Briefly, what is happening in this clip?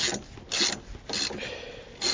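Hand socket ratchet loosening a bolt, its pawl rasping in about five short strokes.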